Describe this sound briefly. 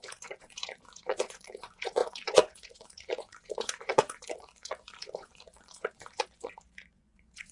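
A wet, soaked bar of lavender soap being rubbed and squeezed into lather: a steady run of wet squishing and crackling foam.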